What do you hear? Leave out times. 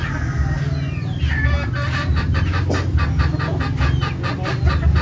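Chicken clucking.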